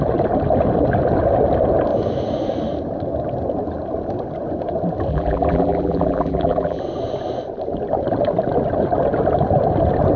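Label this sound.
underwater breathing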